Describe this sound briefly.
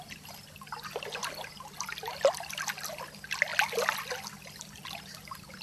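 Shallow water lapping gently at the edge of a sandbar: soft, irregular small splashes and trickles.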